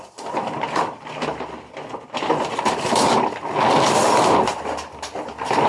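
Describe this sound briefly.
Empty plastic drink bottles crinkling, crackling and clattering as they are handled and pressed down into a large woven sack.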